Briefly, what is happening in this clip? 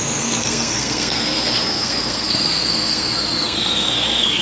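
A faint, thin, high-pitched whine that slides slowly and steadily down in pitch, over low steady room noise.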